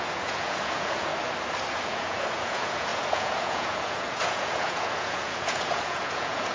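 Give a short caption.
Fountain water splashing steadily, an even rush of falling water.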